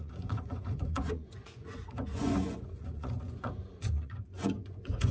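Small screwdriver turning out a screw from a 3D printer's toolhead carriage. Light scattered clicks of the tool and screw, with a brief scraping rub about halfway through.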